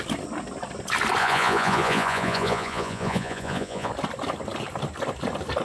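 Liquid poured from a plastic basin splashes into a muddy feeding trough, starting suddenly about half a second in and trailing off, over the small clicks of pigs eating.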